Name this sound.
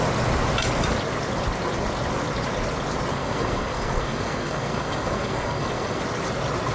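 hex key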